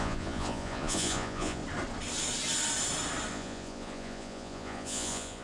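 Engine and road rumble inside a front-engined bus on the move, with a few brief hissing bursts; it cuts off sharply near the end.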